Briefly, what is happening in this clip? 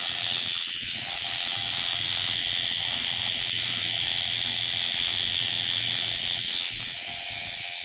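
Coil tattoo machine buzzing steadily while tattooing skin.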